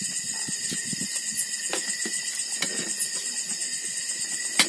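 Steady high-pitched chirring of night insects, such as crickets, throughout, with faint taps and clicks of a meal at the table and two sharp clicks near the end.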